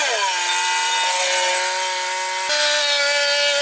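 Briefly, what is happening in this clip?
Norwood portable bandsaw mill sawing a pignut hickory log.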